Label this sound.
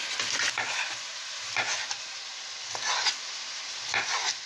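frying vegetables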